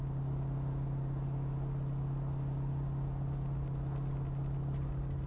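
Holden Commodore engine running at a steady cruise with an even low drone and road rumble underneath, the motor being run in.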